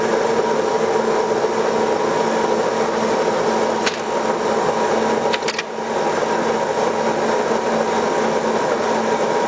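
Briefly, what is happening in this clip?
1952 Brown & Sharpe automatic lathe running, machining small rivets.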